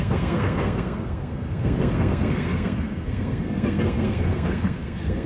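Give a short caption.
Freight cars of a CN tank train rolling past, wheels clacking over the rails and the diamond crossing in a repeating rhythm over a steady rumble.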